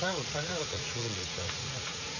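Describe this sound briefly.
Pork, eggplant and vegetables sizzling steadily as they fry in oil in a frying pan.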